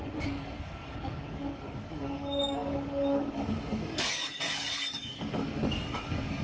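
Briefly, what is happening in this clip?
Indian Railways WDG-3A diesel locomotive approaching and passing at close range. Its engine runs louder as it nears, and the wheels click over the rail joints as it goes by.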